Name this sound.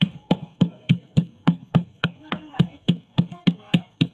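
mallet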